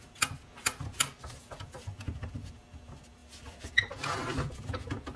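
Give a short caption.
Rusty metal brick carrier being handled and its lever jaws worked: scattered metal clanks and clicks.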